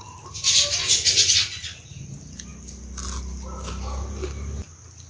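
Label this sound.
food crunching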